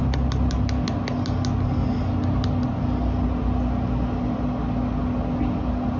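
Spice jar of ground mustard shaken hard over a baking pan, a fast, even rattle of about five shakes a second that stops about three seconds in, with a couple more shakes near the end. The powder is not coming out well through the shaker's small holes. A steady low hum runs underneath.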